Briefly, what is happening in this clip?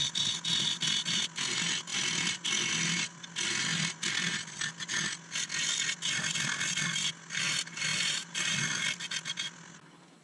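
Turning tool roughing out a spinning root-and-resin vase blank on a wood lathe.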